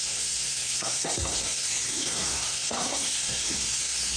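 Diced onions and garlic just added to a hot frying pan, sizzling steadily, with a few sharp light knocks scattered through.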